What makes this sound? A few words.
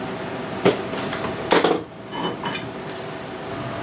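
shop press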